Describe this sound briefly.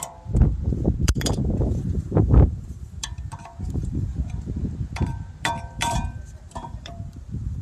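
Metal-on-metal clinks and scrapes of brake work: a screwdriver prying worn brake pads out of a VW Golf VI brake caliper, and the steel-backed pads and wrenches being handled, with many sharp irregular clinks. Dull low rumbles come and go from handling.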